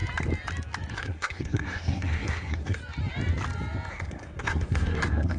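Several men's voices talking over one another as they greet, with a steady low rumble of wind on the microphone underneath.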